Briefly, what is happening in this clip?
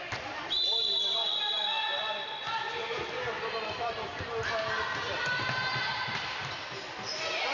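A handball bouncing and striking the floor of a sports hall amid high-pitched shouts from the young players.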